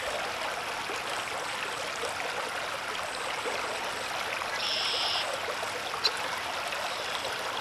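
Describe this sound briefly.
Pond ambience: a steady rushing hiss.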